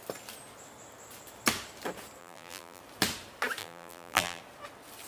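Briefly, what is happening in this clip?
Machete blade chopping into the fibrous base of a palm trunk.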